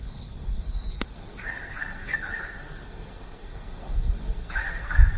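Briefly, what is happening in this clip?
Wild birds calling: a short high call.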